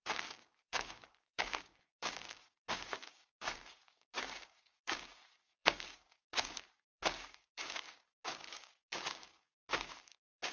Footsteps Leaves+Dirt 2
Boots, Dirt, effect, Foley, Footstep, Footsteps, Grass, Ground, Leather, Microphone, NTG4, Paper, Path, Pathway, Rode, Rubber, Run, Running, Shoes, sound, Stroll, Strolling, Studio, Styrofoam, Tape, Walk, Walking